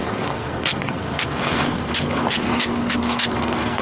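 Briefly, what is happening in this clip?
Hand trigger spray bottle spritzing liquid onto a plastic RC truck body: about a dozen short, sharp sprays in quick, uneven succession.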